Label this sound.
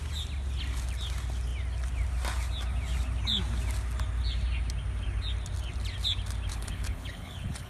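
bird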